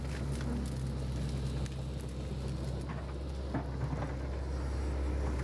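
Hitachi 110 hydraulic excavator's diesel engine running steadily while it digs, with scattered knocks and clatter on top.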